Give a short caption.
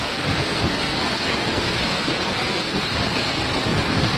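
Wind-driven large hail and heavy rain pelting parked cars and pavement, a steady dense hiss.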